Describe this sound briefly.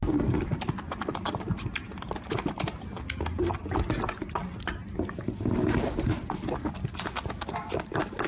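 Piglet chewing and smacking its wet mouth right at the microphone.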